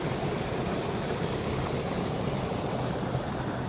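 Water rushing out of a spillway and churning into foam in the creek below, a loud, steady rush.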